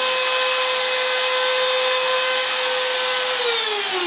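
Handheld laminate (trim) router with a top-bearing bit running at full speed, a steady high-pitched motor whine. About three and a half seconds in it is switched off, and the whine falls in pitch as the motor spins down.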